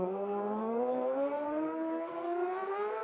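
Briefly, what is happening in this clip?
Racing motorcycle engine at high revs: its pitch dips.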